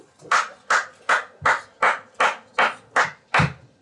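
Rhythmic hand claps: about nine evenly spaced claps, a little under three a second, each ringing briefly in the room.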